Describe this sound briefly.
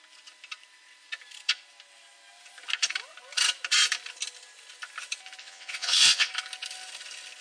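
Hand work with small wooden blocks and hand tools on a wooden boat hull: scattered sharp clicks, knocks and light rattles.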